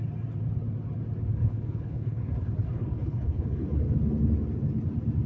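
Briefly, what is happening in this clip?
Semi-truck heard from inside the cab while cruising on the highway: a steady low engine and road rumble.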